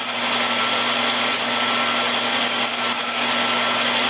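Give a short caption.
Flex-shaft rotary tool spinning a thin abrasive cut-off wheel that grinds into a hardened steel pin turning in a lathe. It gives a steady whine over a continuous grinding hiss, with a low hum underneath.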